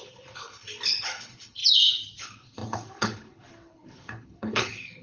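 Plastic handling of an electric food chopper: a short scrape about two seconds in, then a few sharp plastic clicks and knocks as the lid is fitted onto the bowl. The motor is not running. Some faint short chirps come early on.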